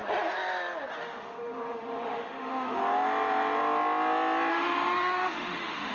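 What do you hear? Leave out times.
Hill climb race car engines revving hard, the pitch climbing and dropping again and again through gear changes as several cars pass in turn.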